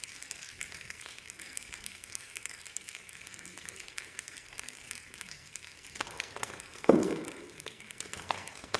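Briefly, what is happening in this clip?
A choir making a rainstorm with their hands: many people snapping, tapping and clapping together, a pattering like rain that builds gradually from faint to loud.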